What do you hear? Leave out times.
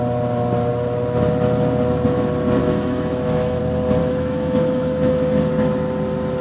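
Radio-controlled model airplane engine running at low throttle with a couple of short blips.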